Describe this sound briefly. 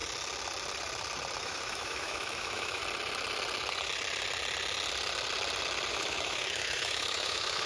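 Parkside PGSA 4 A2 cordless grass shears running, the electric motor driving the reciprocating cutting blade through lawn grass.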